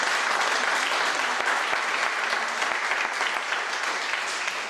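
Audience applauding, a dense steady clatter of many hands clapping that tapers off near the end.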